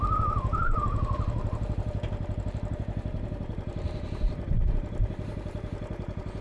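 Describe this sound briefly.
Royal Enfield Classic 500's single-cylinder engine running with its steady thumping beat as the motorcycle slows, getting gradually quieter.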